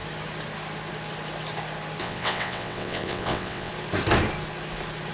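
Kitchen handling noises: a few short knocks and clatters, the loudest a thump about four seconds in, over a steady low hum.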